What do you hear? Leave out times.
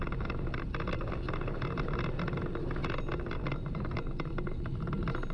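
Steady loud riding noise from a bicycle on paved streets: a low rumble with constant rattling and many small knocks.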